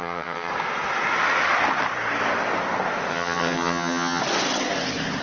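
Cars driving past on the road beside the bridge walkway: a steady rush of tyres and engines that swells about one and a half seconds in.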